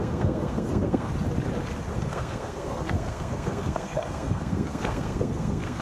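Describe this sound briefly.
Wind buffeting the camera's microphone, a steady rumbling noise, with faint voices of passers-by in the background.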